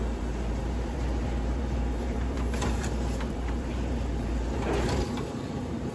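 Commercial convection oven running with a steady low hum while a metal baking tray is pulled out on its rack: a few metallic clicks, then a short scraping slide. The hum cuts off suddenly near the end.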